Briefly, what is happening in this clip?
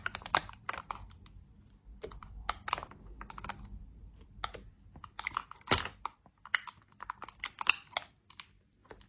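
Short clicks, taps and scrapes of plastic makeup being handled, including a thin tool scraping pressed eyeshadow out of the pans of a pink plastic toy palette. They come in brief bursts with quiet gaps.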